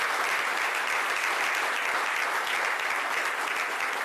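Audience applauding, a loud, steady clatter of many hands clapping.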